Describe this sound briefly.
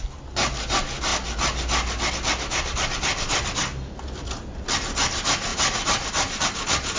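White pumpkin (ash gourd) being grated on a stainless-steel box grater.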